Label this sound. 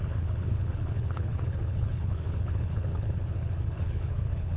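motorcycle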